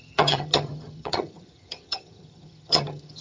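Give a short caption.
Spanners working a brass pipe fitting as it is loosened to bleed air from the system: bursts of metallic clicking and ratcheting, with pauses between them.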